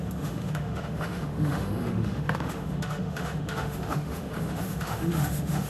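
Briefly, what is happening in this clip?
Close-up chewing of crunchy cucumber salad, with many short crunches and clicks of forks against plates, over a steady low hum.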